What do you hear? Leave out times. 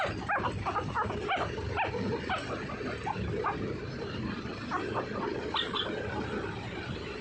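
Eleven-day-old golden retriever puppies squeaking and whimpering.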